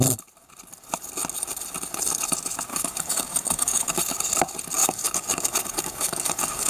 sound of noisy and exotic beatle, São Sebastião da Grama - SP, Brasil - sound of noisy and exotic beatle
Paisagem Sonora:
This soundscape archive is supported by Projeto Café Gato-Mourisco – an eco-activism project host by Associação Embaúba and sponsors by our coffee brand that’s goals offer free biodiversity audiovisual content.
Recorded with a Canon DlSR 5d mark II
We apreciare a lot your visit here. Have fun! Regards
Região Sudeste, Brasil, 18 March 2022